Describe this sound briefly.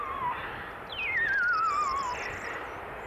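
Steady, distant rush of an Airbus A320's IAE V2500 jet engines.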